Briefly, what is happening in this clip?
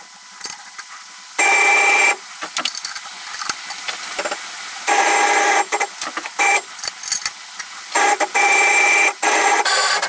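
CNC milling machine's axis drives whining in short runs that start and stop abruptly, with clicks in between, as the table is jogged to sweep a dial indicator across a cylinder head and square it for machining.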